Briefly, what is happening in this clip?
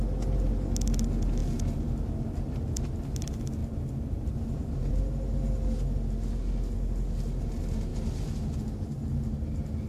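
Steady low road and engine rumble inside a moving car's cabin, with a few short, faint high ticks scattered through it.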